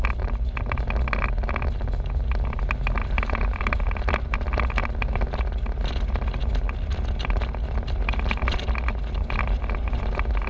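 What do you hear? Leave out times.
Convertible car driving with the top down: steady wind buffeting on the microphone over the car's engine and road noise.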